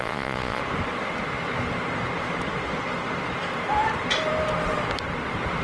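Steady low rumbling background noise with a faint constant high whine. About four seconds in come two brief faint chirps, and a sharp click follows a little after five seconds.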